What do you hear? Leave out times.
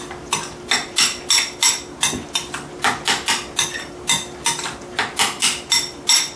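Metal spoon clinking repeatedly against a glass mixing bowl as a wet marinade is stirred through pieces of pork.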